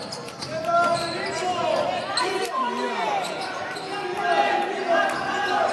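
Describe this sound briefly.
A basketball bouncing on an indoor court, with voices and crowd noise echoing through the hall.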